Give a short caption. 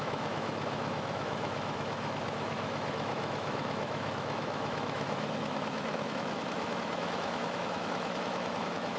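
UL Power UL520iS six-cylinder aircraft engine running on its first start, turning a pusher propeller.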